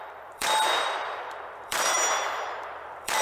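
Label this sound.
steel target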